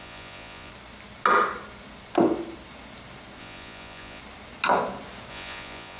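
Three sharp knocks: a hard, bright knock about one and a half seconds in, a duller thud a second later, and a double knock near the end.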